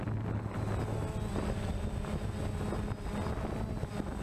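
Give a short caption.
DJI Phantom quadcopter's motors and propellers buzzing steadily, their pitch shifting up and down now and then as the drone manoeuvres, with some wind noise on the microphone.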